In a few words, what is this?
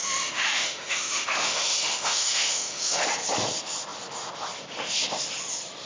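rag wiping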